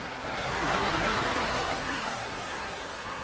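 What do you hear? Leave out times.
Ocean surf.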